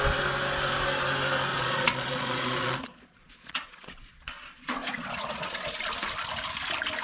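Electric submersible fecal pump with grinder running with a steady hum, then cutting off abruptly about three seconds in. A few seconds later, water rushes and gurgles, then fades away.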